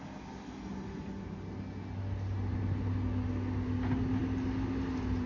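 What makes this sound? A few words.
excavator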